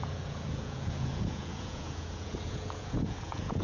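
A steady low hum under wind noise on the microphone, with a few faint taps.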